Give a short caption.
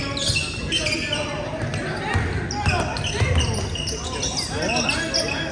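A basketball dribbling and bouncing on a hardwood gym floor during play, with players' and spectators' voices in the large hall.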